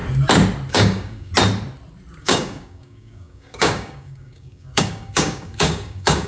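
Hammer blows on metal: about ten sharp strikes at uneven spacing, with a longer pause in the middle, knocking a small metal plate back so a bolt can clear it.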